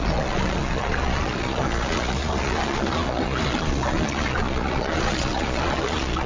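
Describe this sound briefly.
Feet wading through ankle-deep floodwater, with water sloshing and splashing at each step.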